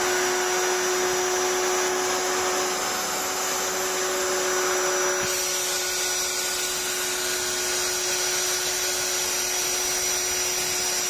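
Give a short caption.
Plunge router running at a steady high whine while its small carving bit cuts curved grooves into a wooden board.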